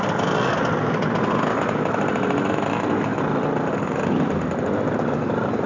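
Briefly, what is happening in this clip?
Small two-stroke engines of classic scooters running steadily.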